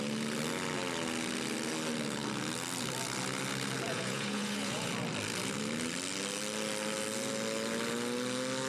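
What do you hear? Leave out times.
Several small demolition derby cars' engines running together, revving up and down over and over in overlapping glides, loud and continuous.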